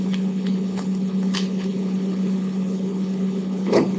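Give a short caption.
Light clicks of a screwdriver and plastic toy truck parts being handled.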